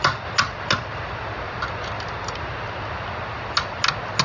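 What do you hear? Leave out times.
Hammer driving fencing staples into a wooden fence post to hold barbed wire.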